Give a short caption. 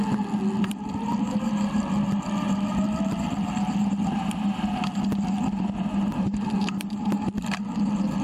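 Riding noise of a bicycle recorded by a GoPro and sped up threefold: a steady hum with tyre and wind noise.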